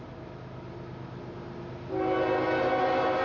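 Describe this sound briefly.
Approaching train: a low diesel locomotive rumble grows steadily louder.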